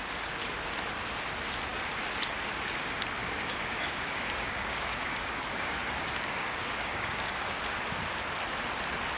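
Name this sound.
bowstring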